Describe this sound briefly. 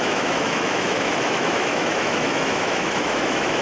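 Steady rush of a mountain river's rapids and small cascades of spring water tumbling over rocks.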